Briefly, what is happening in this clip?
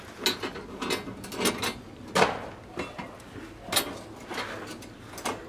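Tie wire being twisted tight around steel rebar by hand.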